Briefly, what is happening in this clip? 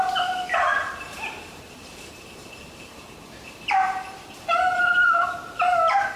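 Rabbit hounds baying in bouts.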